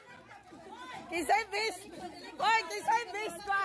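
People talking and chattering, several voices overlapping in conversation.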